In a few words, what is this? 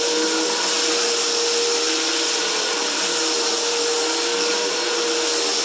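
vacuum cleaner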